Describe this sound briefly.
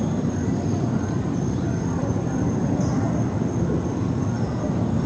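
Steady outdoor ambience: an insect's constant high, thin buzz over a low steady rumble.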